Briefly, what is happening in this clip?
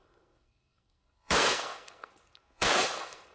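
Walther-made Colt Government Model 1911A1 .22 Long Rifle pistol firing twelve shots, each a sharp crack that dies away quickly.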